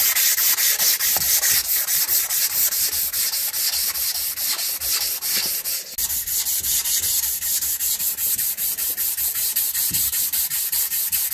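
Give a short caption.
Hand sanding of a linen micarta knife handle with a strip of 240-grit wet-and-dry abrasive paper pulled rapidly back and forth around it, shoe-shine style: a steady rasping rub of quick, even strokes.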